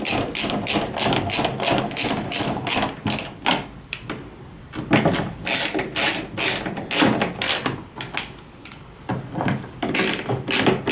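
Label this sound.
screwdriver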